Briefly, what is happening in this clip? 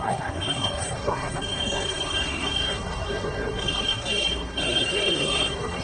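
Steady chatter of a large crowd on foot, with vehicle horns honking over it.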